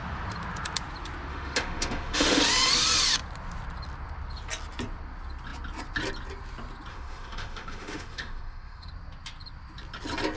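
Milwaukee M12 cordless driver running for about a second, driving or backing out a screw on a sheet-metal electrical box. Scattered light clicks and knocks follow as the metal box cover is handled.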